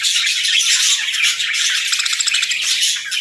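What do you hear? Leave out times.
A large flock of budgerigars chattering and chirping together in a dense, continuous warble.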